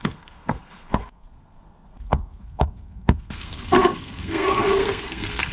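Six sharp chopping knocks, then food sizzling in a hot pan from about three seconds in.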